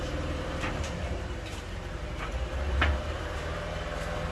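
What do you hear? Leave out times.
Boat engine running steadily with a low drone.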